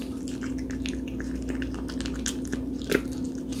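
Long-haired Chihuahua puppy eating dry kibble from a stainless steel bowl: faint, quick crunching and small clicks, with one sharper click about three seconds in. The puppy is gobbling its food too fast.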